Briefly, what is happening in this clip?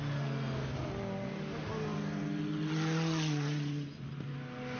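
Historic one-litre Formula 3 racing cars' engines running at high revs round the circuit, the notes rising and falling as they accelerate and change gear.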